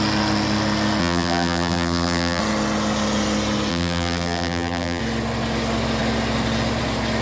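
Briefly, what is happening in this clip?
Two diesel tractors, a Mahindra 575 DI and a Swaraj, running hard while chained back to back and pulling against each other in a tug-of-war. Their engine notes step up and down in pitch a few times as the drivers work the throttles.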